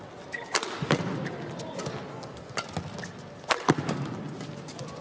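Badminton rackets striking the shuttlecock during a doubles rally: about five sharp, separate hits, a second or so apart.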